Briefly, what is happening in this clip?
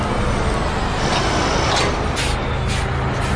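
Bus engine idling with a steady low hum.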